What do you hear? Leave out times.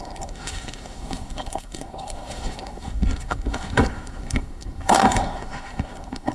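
Hands working a vinyl and plastic interior trim piece into place in a 1971 Corvette's cabin, trying to line up its screw holes: scattered clicks, knocks and rustling.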